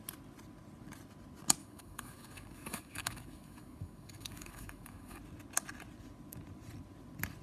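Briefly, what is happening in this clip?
Stiff plastic strapping band being bent and tucked under the woven strips by hand: quiet, irregular clicks, ticks and scrapes of plastic on plastic.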